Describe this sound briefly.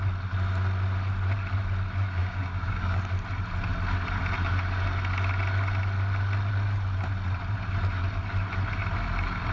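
Briggs & Stratton LO206 single-cylinder four-stroke kart engine running hard under racing load, heard up close from the kart's front fairing. The note stays steady, with slight dips now and then as the kart goes through the corners.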